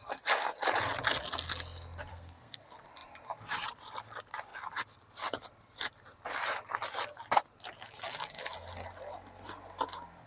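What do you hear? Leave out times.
Nylon tent fabric rustling and crinkling as a rolled tent is pushed into its stuff sack, with irregular scrapes and crunches of the bag against concrete.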